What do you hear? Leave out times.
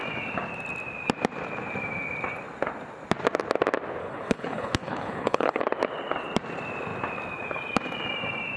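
Aerial fireworks display: a dense run of shell bursts, sharp bangs and crackling.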